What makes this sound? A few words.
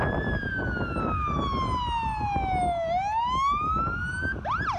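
siren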